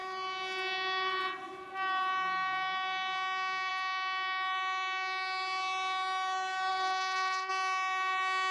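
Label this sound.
train horn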